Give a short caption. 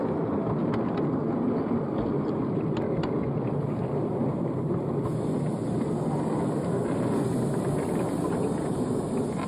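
Seven-carriage miniature railway train running along the track.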